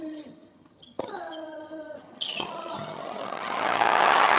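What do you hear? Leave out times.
Tennis rally on a hard court.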